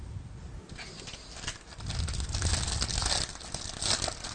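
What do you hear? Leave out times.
A foil trading-card pack wrapper being torn open and peeled off by hand.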